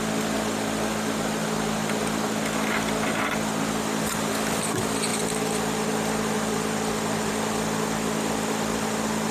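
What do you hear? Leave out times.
A steady low hum.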